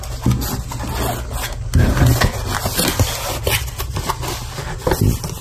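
Handling of the small cardboard box holding a spare Cooler Master fan: quiet scrapes and rustles, a knock about two seconds in and a louder thump near the end.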